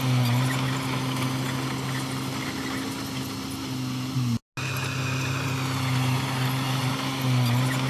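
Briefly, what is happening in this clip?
Heavy diesel earthmoving machinery running steadily.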